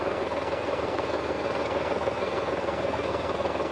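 Solis Yanmar 5015 tractor's diesel engine idling steadily at low revs, freshly started with the key, its firing strokes an even, rapid pulse.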